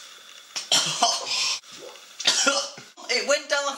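A man coughing and clearing his throat in several rough bursts, then making strained voice sounds near the end, his mouth and throat burning from a bird's eye chilli he has just eaten.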